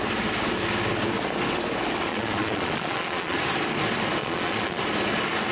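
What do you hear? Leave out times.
Super Puma helicopter hovering low while it lifts a car on its cable, its rotor and twin turbines making a loud, steady noise without a break.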